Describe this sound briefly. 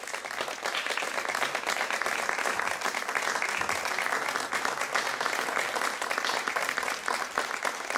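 Audience applauding.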